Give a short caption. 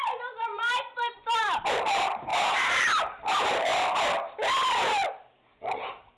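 Dogs barking and yipping in a scuffle, mixed with girls screaming and laughing. It comes in loud bursts.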